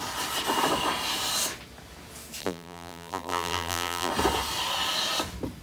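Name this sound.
hand plane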